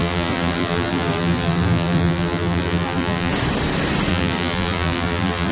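Steady hiss of oil and takoyaki batter sizzling in a cast-iron takoyaki pan over a gas burner, with a low hum underneath.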